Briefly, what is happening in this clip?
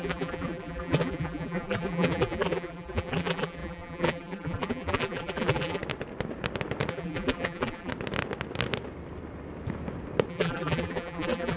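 Aerial fireworks display: shells bursting one after another with dense crackling over a low rumble.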